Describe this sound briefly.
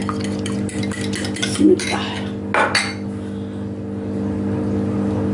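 Beaten eggs being stirred in a bowl with a metal utensil.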